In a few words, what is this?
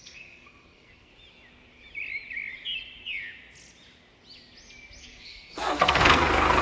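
electric motor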